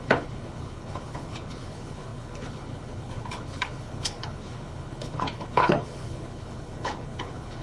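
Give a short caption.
Scattered clinks and light knocks of a steel saw blade and its wooden handle being handled on a workbench as the handle is fitted back onto the blade and a saw screw is put in, over a steady low hum.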